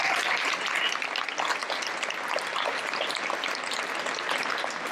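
Audience applauding in a large gym, many people clapping steadily and slowly tapering off.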